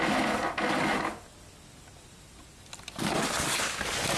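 Touchless automatic paper towel dispenser running its motor to feed out paper, in a few short pulses that stop about one and a half seconds in. A second, sharper burst of noise follows about three seconds in.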